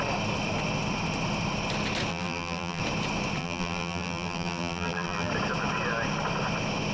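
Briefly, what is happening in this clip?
Police scanner radio: a steady hiss with short, tinny bursts of unclear radio voice traffic.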